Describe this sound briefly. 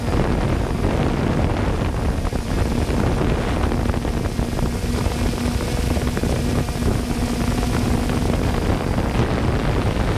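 3DR Solo quadcopter's motors and propellers running steadily, heard from on board the drone, with a low hum that fades in and out and wind rushing on the microphone.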